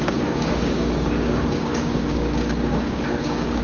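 Steady background hum with a few faint, light clicks.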